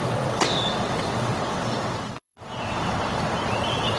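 Steady outdoor background noise with a single sharp click about half a second in. The sound cuts out completely for a moment near the middle, then comes back with faint high chirps.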